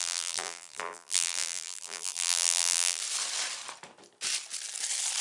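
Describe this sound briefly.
Thin plastic wrapping crinkling and rustling as it is handled and pulled off small plastic toy parts, with two brief pauses.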